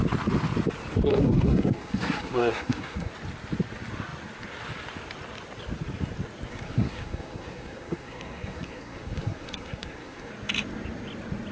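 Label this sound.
wind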